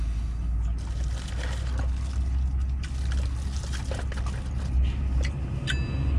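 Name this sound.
vehicle engine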